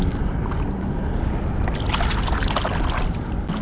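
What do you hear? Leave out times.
Sea water sloshing and lapping against a fishing kayak, with wind on the microphone.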